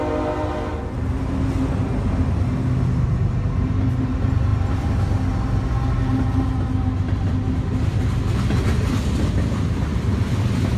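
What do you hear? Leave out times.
BNSF diesel freight train passing.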